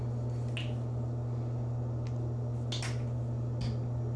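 A few sharp clicks and taps from a plastic tube of body butter being handled, about a second in, twice close together near three seconds and once near four, over a steady low hum.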